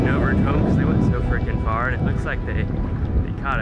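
Wind buffeting the camera's microphone, a loud, rough rumble, with a man's voice breaking through it in short stretches.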